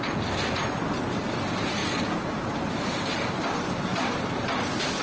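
Steady running noise of heavy machinery, with irregular short knocks and clanks, several of them in the second half, as wire-rope slings are fitted to a steel pan mixer.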